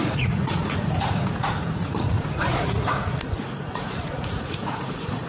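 Tennis play on an outdoor hard court: a scattered series of sharp knocks from racket strikes and ball bounces, with one sharper crack about three seconds in.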